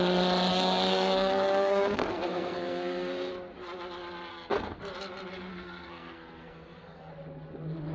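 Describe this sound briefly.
Lamborghini V12 track car accelerating hard past at full throttle.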